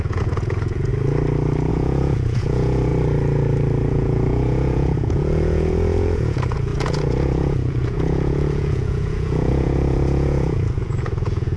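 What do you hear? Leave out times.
Dirt bike engine running hard, its pitch climbing and dropping back again and again with throttle and gear changes, heard from a helmet-mounted camera.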